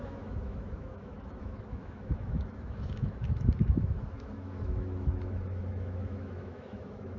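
Honeybees buzzing around an open hive, with a steadier buzz in the second half. A cluster of low knocks and handling noises around the middle is the loudest part.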